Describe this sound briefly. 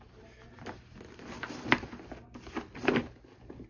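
A Solinco tennis racket bag being handled and turned over: irregular rustling and rubbing of its shell and straps, with a few sharp clicks along the way.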